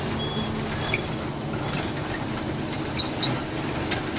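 Ashok Leyland diesel goods truck under way, heard from inside the cab: a steady drone of engine and road noise.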